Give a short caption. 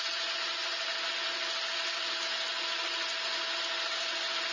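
Knurling texturing tool pressed into a yew handle turning slowly on a woodturning lathe, pressing a textured grip into the wood.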